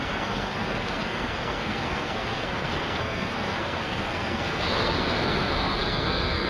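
River water rushing over and through a small wooden log dam, a steady rushing; it gets a little louder and brighter about four and a half seconds in.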